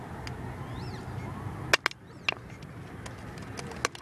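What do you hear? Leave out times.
A few sharp, close clicks and knocks.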